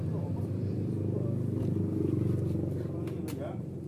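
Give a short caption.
Indistinct talking with a steady low engine drone underneath.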